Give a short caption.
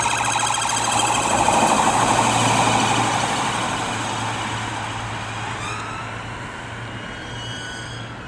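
Police cars passing at speed under blue lights, engine and tyre noise swelling and dropping in pitch as one goes by. Later a wailing siren rises and falls, fading away.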